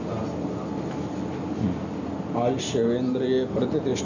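Several people talking at once in a room, as a steady indistinct murmur. One voice becomes clearer and louder about two and a half seconds in.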